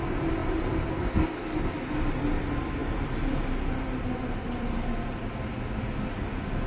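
Hong Kong MTR M-Train running through a tunnel, heard from inside the car: a steady rumble of wheels and running gear with a motor whine that slowly falls in pitch, and a single sharp knock about a second in.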